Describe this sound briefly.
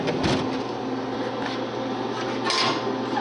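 Plastic soda bottles knocking and clattering against the metal columns of an open vending machine as they are handled, a few sharp knocks over a steady hum.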